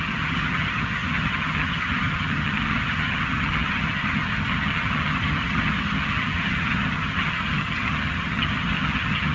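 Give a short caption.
ROPA Maus 5 sugar beet cleaner-loader working steadily: a low engine drone under a continuous rushing rattle of beets running through the cleaning rollers and up the loading conveyor into a truck.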